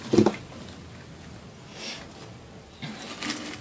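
Tabletop craft handling: a sharp click from a pair of wire cutters about half a second in, then faint rustling of artificial pine sprigs being handled near the end.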